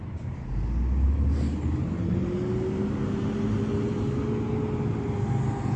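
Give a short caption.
A motor engine over a low background rumble.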